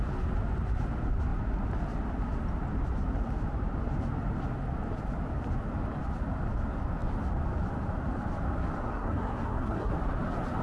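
Steady road traffic noise from cars and other vehicles on a busy city avenue, a continuous low rumble with no single event standing out.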